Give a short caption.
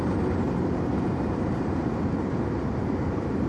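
Detroit Diesel Series 60 diesel engine of a 2002 MCI D4000 coach running while the bus drives, heard from on board. Its hum steadily changes pitch and loudness a few times.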